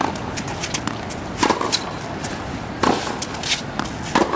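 Tennis rally on a hard court: a tennis ball struck by a racket and bouncing on the court, heard as a string of sharp pops and thuds every second or so, some in quick pairs, over a steady background hiss.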